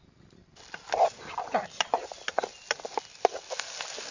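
Chopped onion sizzling in hot oil in a camping pan, stirred with a wooden spoon that knocks and scrapes against the pan in quick irregular clicks. The sizzle starts abruptly about a second in.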